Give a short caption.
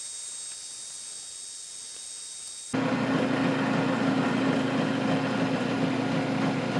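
Benchtop milling machine cutting a quarter-inch slot in a block of aluminum with an end mill.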